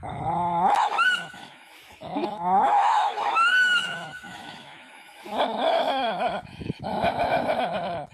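A dog growling and snarling in repeated loud bouts, some of them rising into higher-pitched cries. It is an aggressive display at its own reflection in a motorcycle mirror, which it takes for another dog.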